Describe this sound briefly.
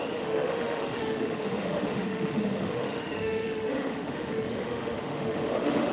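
Double-stack container train's well cars rolling steadily past, with the clatter of wheels over the rails and short high-pitched wheel squeals coming and going.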